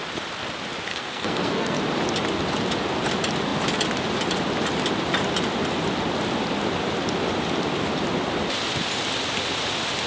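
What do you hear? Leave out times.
Steady rushing noise of running water, cut into sections.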